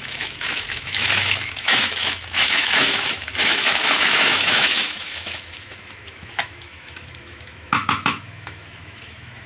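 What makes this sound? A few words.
plastic wrapping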